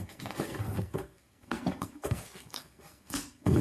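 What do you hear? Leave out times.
Cardboard shipping box being slit open and unpacked: irregular scraping, tearing and rustling of cardboard and packing tape.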